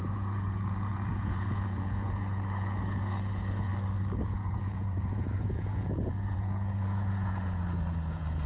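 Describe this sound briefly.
Light aircraft's piston engine on a Just Aircraft SuperSTOL floatplane running steadily.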